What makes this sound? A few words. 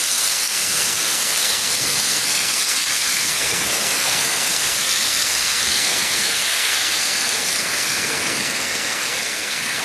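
frying pan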